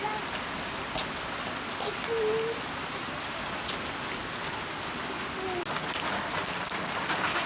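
Steady light rain falling on wet ground and surfaces, with occasional sharp drips and a few short, faint bird calls.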